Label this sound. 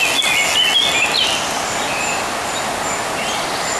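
bird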